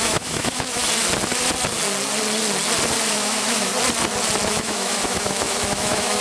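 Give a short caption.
3DR Solo quadcopter's electric motors and propellers buzzing steadily, heard from on board.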